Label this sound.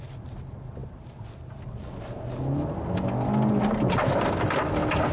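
car engine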